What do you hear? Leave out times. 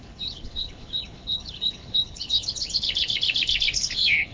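Birds singing.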